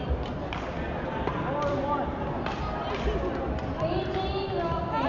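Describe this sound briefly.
Voices and chatter of players and spectators in a sports hall, with short sharp racket strikes on a badminton shuttlecock scattered through a doubles rally.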